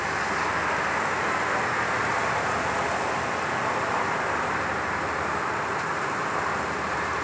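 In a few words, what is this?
road traffic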